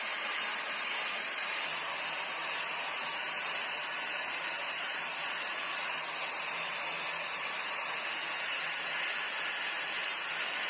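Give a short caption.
Electric angle grinder running continuously with an abrasive disc pressed against the steel blade of a billhook, grinding and sharpening its edge.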